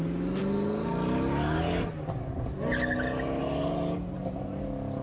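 Drift car's engine revving hard in two rising pulls, with a short drop in pitch about one and a half seconds in, while its tyres skid and squeal.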